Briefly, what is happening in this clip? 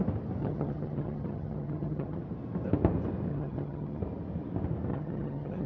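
Aerial fireworks shells bursting in a dense run of bangs and crackles over a steady rumble.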